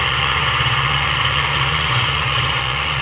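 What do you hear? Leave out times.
Kubota L5018SP tractor's diesel engine running steadily under load as it drives a rotary tiller through grassy field soil in first gear. It fades slowly as the tractor moves away.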